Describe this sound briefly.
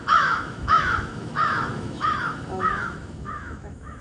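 A crow-like bird calling.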